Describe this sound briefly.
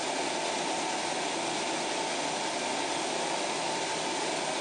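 Pellet burner running: a steady, even blowing rush from its combustion fan and flame, with no change in level.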